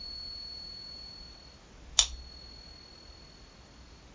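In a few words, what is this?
silver coin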